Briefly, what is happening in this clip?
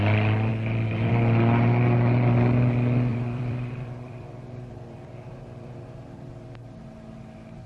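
A sharp click and a short rattle.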